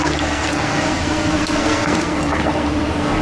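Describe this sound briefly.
Water sloshing and splashing around a person wading through a river, with irregular small splashes over a steady rush of water.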